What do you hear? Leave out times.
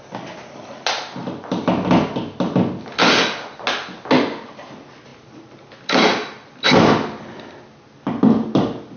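Cordless DeWalt 20V drill/driver running in short bursts, driving the mounting screws of wall switches into an electrical box so they are mostly snug.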